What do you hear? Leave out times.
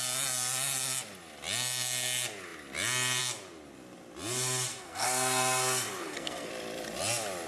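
Small two-stroke engine of a gas-powered MCD radio-controlled car revving up and down over and over, dropping back to idle between bursts of throttle.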